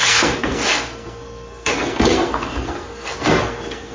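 A new dishwasher being handled: a few scrapes and knocks as it is shifted on the floor, then a sharp clack near the end as its door is pulled open.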